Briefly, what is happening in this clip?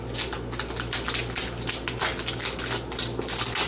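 Small plastic candy wrappers being picked open and unwrapped by hand, a dense irregular run of crinkling and crackling, over a low steady hum.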